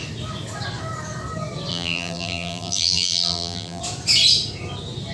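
Small birds chirping in short bursts, with the two loudest bursts a little past the middle.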